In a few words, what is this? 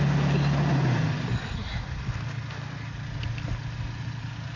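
truck engine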